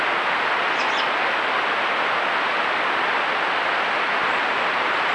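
Steady, even outdoor hiss with no distinct events, and a couple of faint high chirps about half a second in.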